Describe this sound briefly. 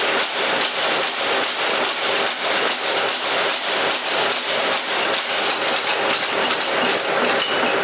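Blacker mechanical spring hammer pounding a red-hot steel carving-tool blank in rapid, repeated blows over a steady machine hum.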